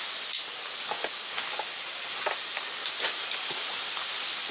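Backpack buckle snapping shut with one sharp click about half a second in, followed by a scatter of small clicks and rustles as hands work the pack's straps and fittings.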